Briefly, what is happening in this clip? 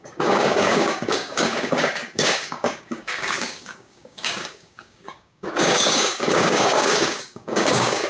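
Rustling and crinkling handling noise in irregular bursts with short pauses.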